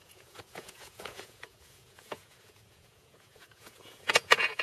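Quick-change barrel of a Breda Model 37 heavy machine gun being released on its interrupted thread and drawn out of the receiver: a few faint metal clicks, then a quick run of sharp metallic clacks about four and a half seconds in.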